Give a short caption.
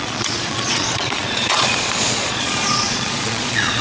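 Outdoor background sound.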